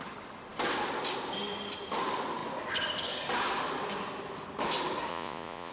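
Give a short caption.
Tennis rally.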